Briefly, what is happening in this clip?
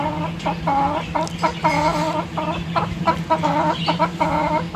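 Aseel chickens clucking in a continuous run of short calls, over a steady low hum.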